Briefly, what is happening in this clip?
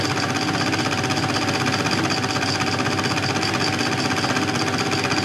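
Film projector running, its mechanism giving a steady rapid clatter with a constant whine, unchanging throughout: the sound of old silent home-movie film being played back.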